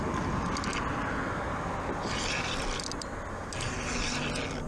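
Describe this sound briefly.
Steady low background rumble.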